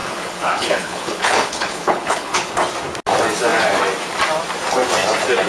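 Indistinct voices in a lecture hall, with scattered sharp clicks and knocks, mostly in the first half. The sound cuts out for an instant a little past the middle.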